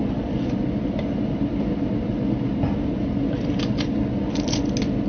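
Small kitchen knife scraping and pulling the tough outer skin off a broccoli stalk: a few short crisp scrapes and snaps, most of them about three and a half to four and a half seconds in, over a steady low hum.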